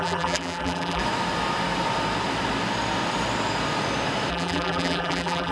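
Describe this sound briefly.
DMG Mori DMU 210 P 5-axis machining center running a part, a steady mechanical hum and hiss with a steady mid-pitched whine.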